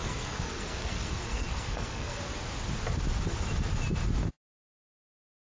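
Outdoor summer ambience: a steady high-pitched insect drone, a few faint bird chirps, and low wind rumble on the microphone that grows gustier near the end. It all cuts off abruptly to silence about four and a half seconds in.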